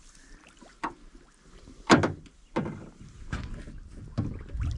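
Water splashing and sloshing beside a boat as a large barramundi is held in the water for release. A few sharp splashes stand out, the loudest about two seconds in.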